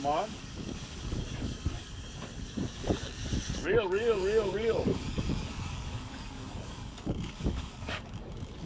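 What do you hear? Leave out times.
Wind and sea noise buffeting the microphone on a small boat, a steady low rumble.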